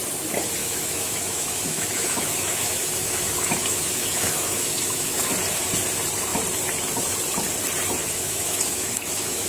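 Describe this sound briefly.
Meat curry simmering in a wide pan on a gas stove: a steady bubbling, sizzling hiss.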